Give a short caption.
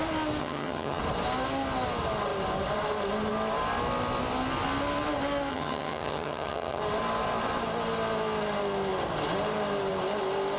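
Racing prototype's engine heard from a camera mounted on the car, revving hard and dropping back again and again as it accelerates, brakes and shifts between cones and chicanes.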